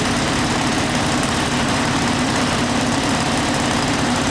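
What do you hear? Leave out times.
Small gasoline engine on a homemade inflatable craft running steadily at a fast idle.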